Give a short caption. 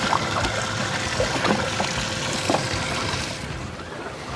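Open-water boat ambience: small waves lapping at the hull with wind on the microphone and a few light knocks.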